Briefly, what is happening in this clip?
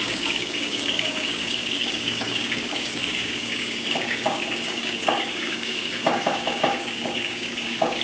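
Battered chicken strips deep-frying in hot oil in a large stainless steel wok, a steady sizzle. A metal slotted spatula clinks and scrapes against the wok in short bouts now and then.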